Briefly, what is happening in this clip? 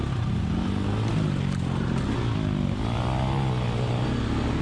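Husqvarna 300 two-stroke dirt bike engine riding single-track trail, its pitch repeatedly rising and falling as the throttle is worked over the rough ground, with the bike rattling over the dirt.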